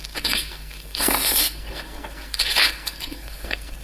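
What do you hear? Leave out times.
Close-miked eating sounds: a person biting into and chewing a filled wrap.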